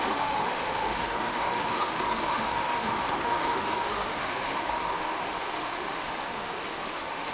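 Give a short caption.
Plastic film washing line running: motors, conveyors and a washing tank churning water and film flakes, a steady machine noise with a faint high whine running through it.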